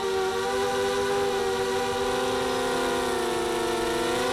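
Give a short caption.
Brushless motors and propellers of a 230mm FPV racing mini quadcopter, heard from its onboard camera. They give a steady whine whose pitch rises and falls with the throttle.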